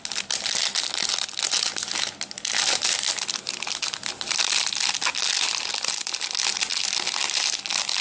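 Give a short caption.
Thin clear plastic bag crinkling and rustling as hands open it and pull out a metal pendant necklace.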